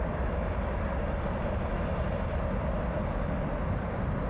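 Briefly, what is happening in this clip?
Distant Airbus A319 jet engines at takeoff power, a steady roar as the airliner rolls down the runway and lifts off. A few short, faint high chirps sound now and then over it.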